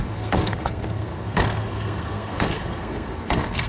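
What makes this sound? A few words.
car wheel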